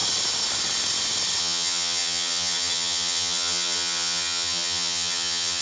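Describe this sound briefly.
Homemade sawmill attachment's saw cutting through a timber board to make feather-edge boards: a steady, high hiss of the blade in the wood with a mechanical rattle.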